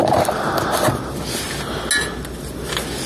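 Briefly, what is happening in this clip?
Screwdriver turning a screw in the plastic brake cooling duct under a car's front wheel arch: scraping and rubbing.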